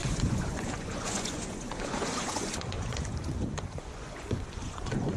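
Wind buffeting the microphone on a kayak at sea, with water sloshing around the hull and a few small knocks around the middle.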